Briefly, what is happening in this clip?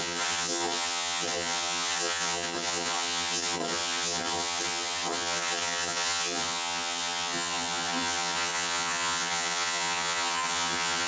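Onion, tomato and ground spice paste sizzling as they fry in mustard oil in a kadai, while a metal spatula stirs and scrapes through it, with frequent short clicks and scrapes of spatula on pan over the steady sizzle.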